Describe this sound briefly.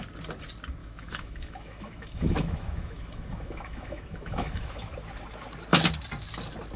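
A boat's motor running with a steady low hum.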